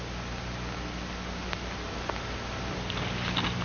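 Steady hiss and low hum of an old film soundtrack, with a few faint clicks.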